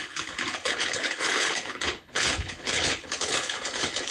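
Crinkling and rapid crackling of an MRE flameless ration heater's plastic sleeve as the entrée pouch is pushed down into it.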